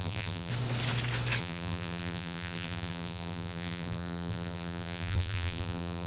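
Steady high-pitched chorus of insects, with a few faint rustles as weeds are pulled from a raised bed.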